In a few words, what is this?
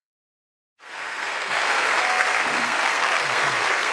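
applause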